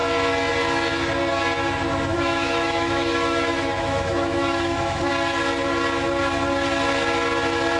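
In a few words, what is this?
train horn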